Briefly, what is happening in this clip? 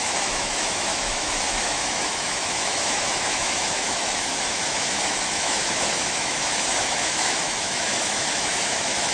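Waterfall.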